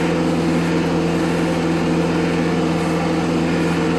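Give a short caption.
TYM compact tractor's diesel engine running steadily while its tow-behind bush hog rotary cutter mows grass.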